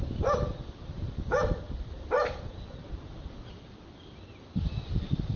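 A dog barking four times, about a second apart, followed by a low rumbling noise in the last couple of seconds.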